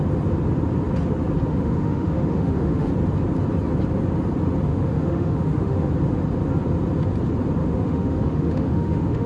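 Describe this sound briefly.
Steady engine and airflow noise inside the cabin of an Airbus A320neo, heaviest at the low end, with a faint steady tone running through it.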